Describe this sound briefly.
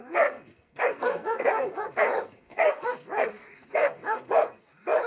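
Belgian Malinois barking rapidly and continuously in volleys with brief pauses: the drive barking of a dog being worked up by a decoy in protection bite training.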